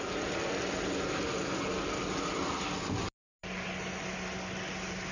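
Water running steadily from a hose into a large stainless steel bowl. The sound drops out briefly a little over three seconds in, and after that a low steady hum runs under the rushing water.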